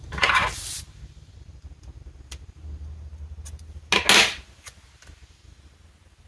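A short papery rustle of sticker paper being handled, a few faint ticks, then a sharp clack about three and a half seconds in as metal sticker tweezers are set down on the hard tabletop.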